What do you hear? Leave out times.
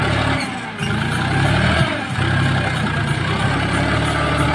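John Deere 5036 tractor's three-cylinder diesel engine running under load, its speed rising and falling as the front loader digs sand and lifts it. The sound drops out completely for a moment late on.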